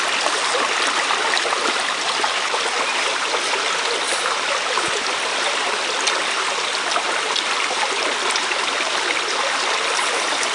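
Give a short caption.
Shallow stream running over rocks: a steady, even water rush.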